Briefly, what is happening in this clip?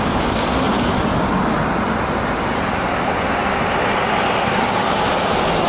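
Car driving on a two-lane road.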